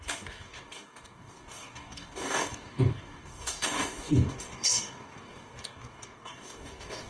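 Eating sounds: irregular crisp crunching and chewing as pickled hand-peeled bamboo shoots are bitten, with a few louder short mouth sounds about two and a half to four and a half seconds in.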